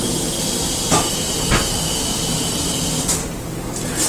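Steady hiss of background noise with a faint high tone that stops after about three seconds, and two light clicks, about a second in and just under two seconds in, from a handheld camera being moved about.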